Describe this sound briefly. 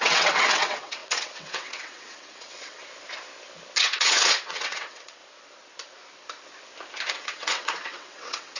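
A plastic Ziploc bag being handled and opened: two loud bursts of crinkling.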